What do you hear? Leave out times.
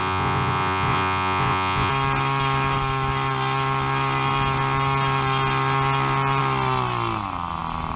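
New model airplane engine and propeller being run in.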